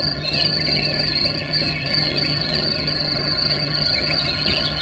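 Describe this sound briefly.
Crickets chirring steadily, a high, fast-pulsing trill.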